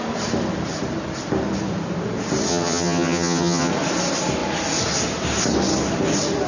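A cloth wiping chalk off a blackboard in quick back-and-forth strokes, about two to three swishes a second, growing louder from about halfway through.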